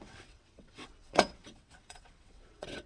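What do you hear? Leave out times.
Hand tools and metal parts clinking, tapping and knocking at an irregular pace during the water pump job.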